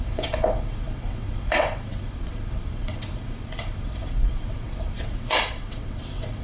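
Scissor point being twisted into the thin plastic wall of a PET soda bottle to bore a small hole: irregular sharp plastic clicks and crackles, two louder ones about two seconds and five and a half seconds in.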